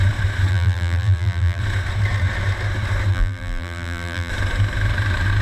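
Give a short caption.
Onboard sound of a four-stroke racing kart engine.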